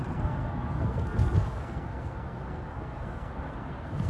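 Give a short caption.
Tyre and road noise heard inside a moving car's cabin: a steady rumble of the tyres on a concrete road surface.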